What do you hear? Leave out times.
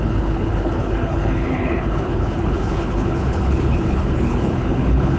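Steady low rumble of a vehicle running, slowly growing a little louder.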